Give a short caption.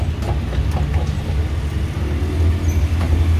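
Steady low motor rumble.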